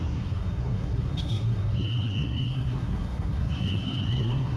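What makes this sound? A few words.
whistle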